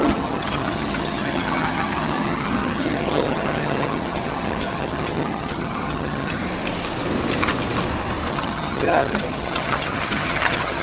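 Car on wet pavement in light rain: a steady rushing noise with many scattered sharp ticks, and faint muffled voices near the end.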